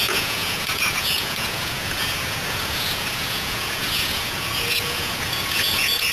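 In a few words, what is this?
bird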